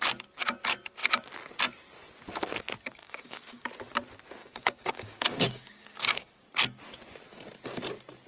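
Handling of a Ruger 10/22 rifle at its magazine and action: an irregular string of sharp clicks and clacks of metal and plastic parts, with glove rustle between them.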